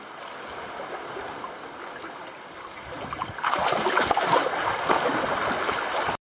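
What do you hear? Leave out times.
Seawater sloshing and gurgling around a sea kayak's hull and against nearby rocks.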